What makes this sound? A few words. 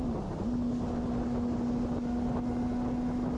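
motorcycle exhaust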